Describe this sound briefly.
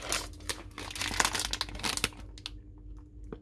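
Plastic SweeTarts Chewy Fusions candy bag crinkling as it is picked up and handled.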